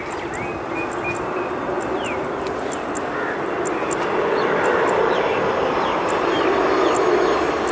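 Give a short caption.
Airliner passing close by on a landing or takeoff.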